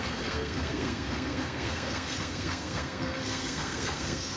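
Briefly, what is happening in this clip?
Coal hopper cars rolling past at speed.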